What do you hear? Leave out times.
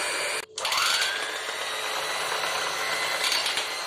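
Electric hand mixer whining as its two beaters whisk thin crepe batter in a metal saucepan.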